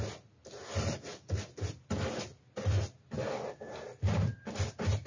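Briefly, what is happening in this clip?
A paste brush rubbing and scraping in quick short strokes, stirring and loading flour paste (engrudo) in a plastic tub and spreading it on paper. The strokes come in runs.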